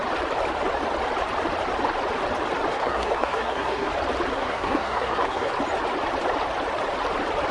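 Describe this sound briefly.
Small river flowing: a steady, unbroken rush of running water.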